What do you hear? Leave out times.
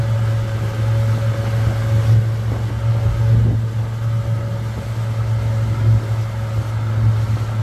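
Suzuki 150 hp outboard motor running steadily at speed under load, towing, with a constant low drone and the rush of water from its wake.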